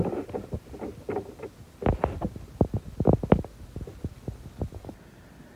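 Irregular soft thumps and knocks on the microphone of a hand-held phone, a couple of dozen in quick succession, loudest in the middle and stopping about a second before the end. No birdsong.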